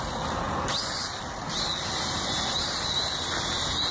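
Small V929 Beetle quadcopter's motors and propellers whirring over water: a high whine over a steady hiss, rising in pitch about a second in and again near two seconds, then holding steady.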